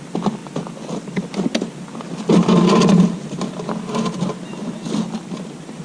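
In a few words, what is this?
bird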